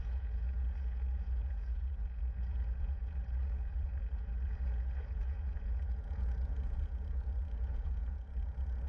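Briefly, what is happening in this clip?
Steady low wind rumble on the microphone of a moving bicycle, over road and car traffic noise.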